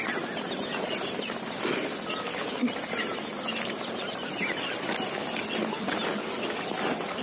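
Steady high-pitched chirring of insects, with a few sharp footstep clicks as people step along a muddy channel bank and onto stones, and faint animal calls in the background.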